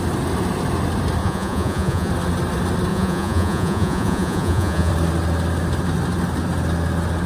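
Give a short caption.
Kubota DC-105X combine harvester's diesel engine running steadily under load while it cuts rice, with the clatter of its machinery.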